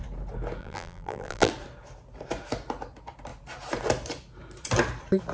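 Irregular clicks, taps and light knocks of small cardboard perfume boxes and glass perfume bottles being handled, opened and set down.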